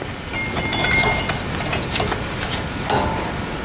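Light metallic clicks and rattles of a thin steel brake-pad clip being handled and pressed into the caliper bracket, with one sharper click about three seconds in as it seats.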